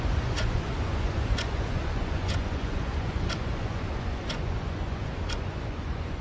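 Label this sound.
clock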